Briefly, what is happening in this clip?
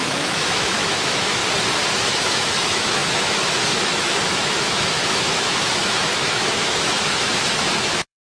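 Waterfall pouring into its rock plunge pool.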